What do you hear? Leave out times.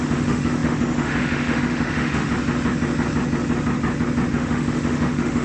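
Wuxi JACK plate edge milling machine cutting a weld bevel along a carbon steel plate.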